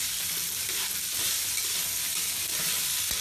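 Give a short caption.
Ground pork and diced potatoes sizzling in a wok as a spatula stirs and scrapes them, knocking sharply against the metal pan now and then.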